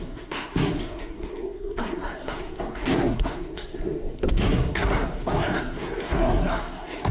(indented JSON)
{
  "title": "Nürnberg, CRAP",
  "description": "Vernissage CRAP, Conflict Research Action Programm @ Akademie Galerie.",
  "latitude": "49.45",
  "longitude": "11.08",
  "altitude": "321",
  "timezone": "GMT+1"
}